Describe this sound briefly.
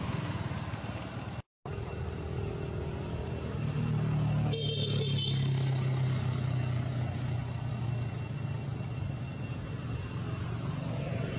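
Road traffic: motorbikes and cars passing, their engines swelling and fading, over a steady high thin whine.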